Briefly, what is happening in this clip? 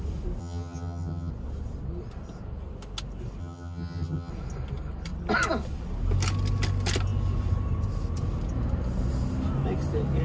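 Low, steady rumble of a car's engine and tyres heard from inside the cabin while driving along city streets.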